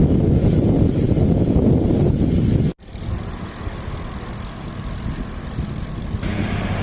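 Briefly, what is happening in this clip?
Steady wind and road rumble from riding a bicycle, with a motor vehicle's engine running nearby.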